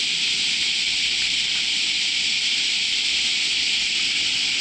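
River water rushing steadily past a gravel bank, a constant hiss-like flow; the river is running high after heavy rain upstream.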